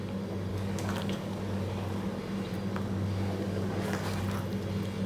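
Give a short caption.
A spatula stirring thick, nearly cooked wheat halwa in a pan as the ghee oozes out of it: a sticky squelching with a few brief scrapes against the pan, over a steady low hum.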